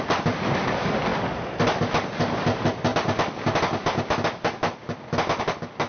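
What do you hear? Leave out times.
Lesli Blast Off 64-shot 20 mm firework battery firing: a rapid, continuous run of sharp shots as the tubes launch and the shells burst.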